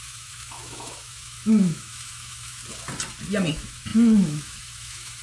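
Chopped onions, bell peppers and garlic sizzling in a seasoned copper frying pan, a steady frying hiss. A woman's short vocal sounds, including "yummy", come over it a few times, louder than the sizzle.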